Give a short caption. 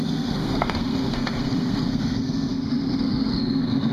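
Rome Metro train pulling out of an underground station: a steady, loud rumble of the moving train.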